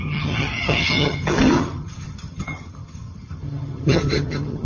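A house cat vocalising, with sudden louder noises about one and a half seconds in and again near four seconds.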